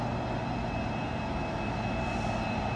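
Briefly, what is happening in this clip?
Loaded coal train headed by several 90 class diesel-electric locomotives approaching, engines running with a steady drone that grows steadily louder as it nears.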